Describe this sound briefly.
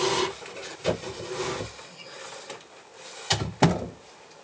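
A long wooden board sliding and scraping over the top log of a log wall.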